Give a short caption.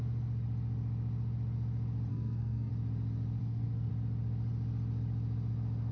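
Ford 6.0L Powerstroke turbo-diesel V8 idling steadily at the tailpipe, still cold after a start in temperatures in the teens (°F).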